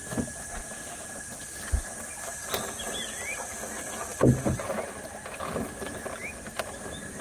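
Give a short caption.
Outdoor lakeside ambience: a steady high-pitched insect drone with scattered faint bird chirps. A few sharp knocks stand out.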